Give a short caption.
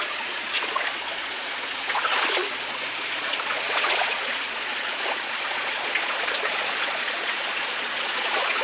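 Shallow forest stream running over rocks, with a few short splashes of wading steps in the water.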